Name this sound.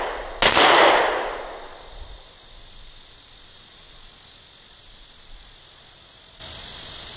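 pistol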